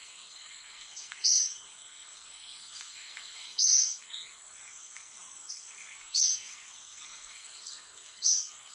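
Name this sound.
bird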